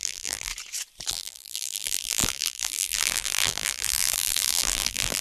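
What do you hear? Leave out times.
Hook-and-loop (Velcro) fastener strips peeled apart by hand again and again, each pull a crisp, crackling rip.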